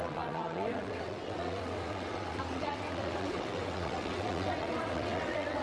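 Several people talking over one another, with a steady low hum underneath.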